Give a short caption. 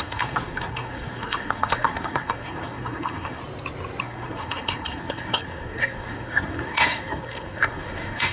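A metal whisk and utensil stirring thick batter and chicken in a glass bowl, clinking against the glass in many sharp, irregular taps.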